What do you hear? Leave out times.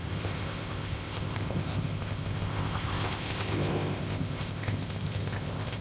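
Motorcycle engine running steadily while riding a muddy dirt track, heard from the camera rider's own bike.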